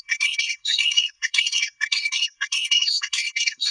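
Grey francolin calling: a loud run of high-pitched, repeated phrases, about two a second, one after another without a break.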